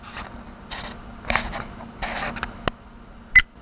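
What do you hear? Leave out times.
Handling noise from a handheld camera: a scatter of sharp clicks and short rustles.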